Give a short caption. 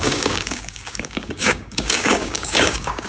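Thick glossy slime mixed with foam beads being kneaded and pressed by hand, giving a dense run of irregular sticky clicks and crackles.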